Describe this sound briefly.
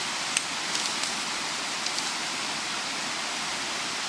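Steady rush of flowing shallow river water. The sound drops out for a moment a few times.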